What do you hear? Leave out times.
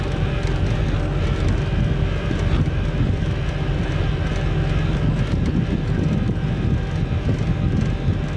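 AVR Puma 4.0 self-propelled potato harvester running steadily while unloading, its diesel engine and conveyors sounding along with the clatter of potatoes tumbling off the discharge elevator into a trailer.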